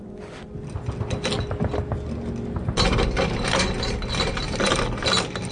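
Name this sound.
door lock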